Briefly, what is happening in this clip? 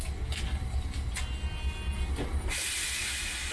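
Kagoshima City tram heard from inside the driver's cab as it runs on street track: a steady low rumble with scattered clicks and rattles from wheels and rails.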